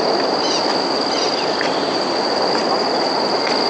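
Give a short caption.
Steady high-pitched drone of insects at two pitches over a constant background hum, with faint scattered bird chirps.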